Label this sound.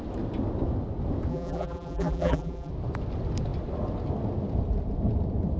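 thunderstorm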